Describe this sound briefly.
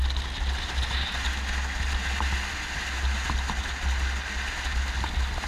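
Ride noise on the roof of a moving Humvee: a low, pulsing rumble from the vehicle and wind buffeting the helmet-camera microphone.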